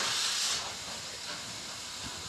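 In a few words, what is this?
steam locomotive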